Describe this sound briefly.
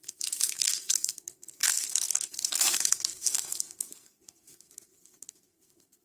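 Crinkling, tearing plastic wrapper of an Upper Deck MVP hockey card pack being ripped open and crumpled, in two loud spells.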